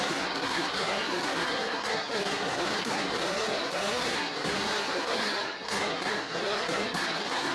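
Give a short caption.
A fireworks stall's stock, hundreds of fireworks set off all at once by accident, going off in a dense, unbroken barrage of bangs and crackling, loud throughout.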